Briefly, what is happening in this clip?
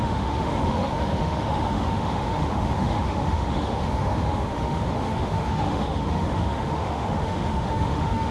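Onboard running sound of a BR-built Class 319 electric multiple unit at steady high speed: a constant rumble of wheels on the track.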